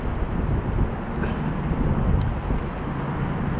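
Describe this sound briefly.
Steady rumble of a bicycle ride: tyre noise on the pavement mixed with wind buffeting the microphone.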